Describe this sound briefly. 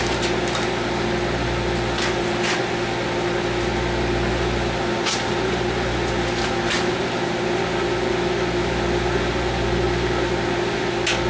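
Microwave oven running with a steady hum while heating an egg wrapped in packing tape, with scattered sharp ticks over the hum.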